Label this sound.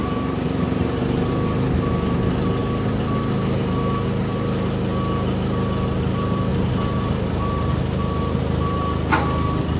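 backup alarm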